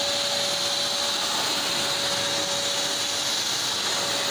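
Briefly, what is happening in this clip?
Canister vacuum cleaner running steadily at full power: loud rushing suction with a high motor whine, as its floor nozzle is pushed over carpet. The whine fades out briefly a few times while the rush of air carries on.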